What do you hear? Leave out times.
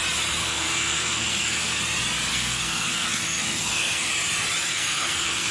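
Pressure washer running with a foam cannon, spraying snow foam onto a car: a steady motor hum under the hiss of the spray, with no break.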